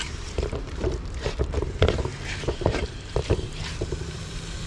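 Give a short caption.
Water poured in a thin stream from a steel vessel into a wide metal pot of fried onion and spice masala, splashing onto the mix.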